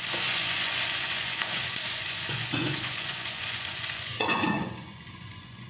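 Chopped vegetables sizzling in hot oil in a non-stick kadai, a spatula scraping and stirring through them. About four seconds in, a glass lid is set on the pan with a clatter, and the sizzle drops to a quieter, muffled hiss.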